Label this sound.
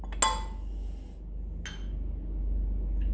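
bottle and jigger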